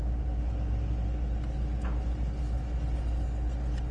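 Steady low machine hum with a fixed drone, and a faint click or two of small metal parts being handled about two seconds in and near the end.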